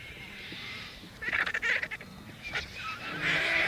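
Vultures squabbling over a carcass: harsh, hissing squawks, a short burst about halfway through and a louder, longer one near the end.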